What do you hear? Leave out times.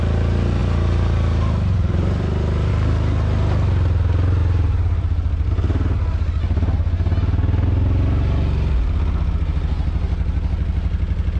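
Four-wheeler (ATV) engine running loudly and steadily while being ridden, its pitch rising and falling a little with the throttle.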